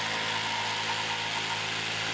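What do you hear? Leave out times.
Scattered clicks and knocks of a cordless jigsaw being handled and set against a 2x4.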